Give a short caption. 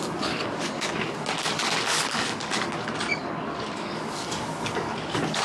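Potato chips crunching as people chew, mixed with the crinkle of a foil chip bag being handled and set down.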